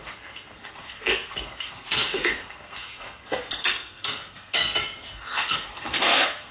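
Cutlery clinking and tapping against plates and bowls during a meal, in irregular sharp clicks with a brief scraping noise just after six seconds.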